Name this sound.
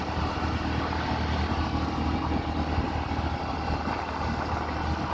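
vehicle engine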